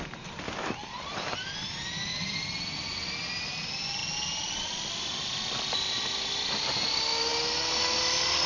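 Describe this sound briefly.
Blade 300X RC helicopter's 440H brushless electric motor and rotor head spooling up.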